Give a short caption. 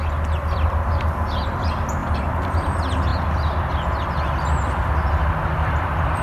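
Many birds chirping, short calls scattered throughout, over a steady low rumble of distant road traffic.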